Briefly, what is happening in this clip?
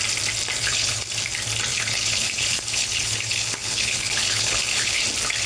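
Flour-dredged chicken pieces frying in hot oil in a pan: a steady sizzle with dense crackling, over a low steady hum.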